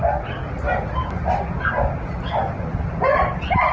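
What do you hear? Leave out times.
Dogs barking in short, scattered bursts.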